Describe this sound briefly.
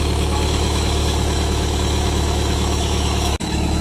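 Hitachi EX150 excavator's diesel engine running steadily.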